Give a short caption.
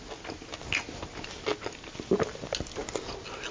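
Close-miked eating: crisp crunches and chewing as a person bites into an extra-crispy air-fried chicken wing.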